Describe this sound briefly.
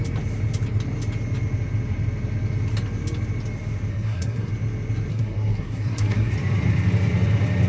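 Claas Axion 850 tractor's six-cylinder diesel engine running steadily under load while pulling a reversible plough.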